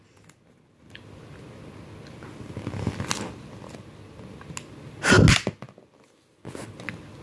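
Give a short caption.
A girl's mouth close to the microphone while she eats Smarties candy tablets: three short, loud puffs of breath or mouth noise.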